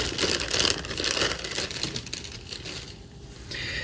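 Thin clear plastic bag crinkling and rustling as a plastic model-kit sprue is slid out of it by hand. It dies down a few seconds in.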